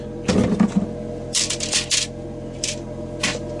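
Mesh drying trays of a food dehydrator being slid out and handled: a series of light clatters and clicks spaced about half a second to a second apart, over a steady low hum.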